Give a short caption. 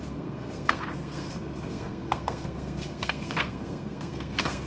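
Pages of a thick book being turned and handled: a string of short, irregular paper rustles and soft taps over a steady low hum.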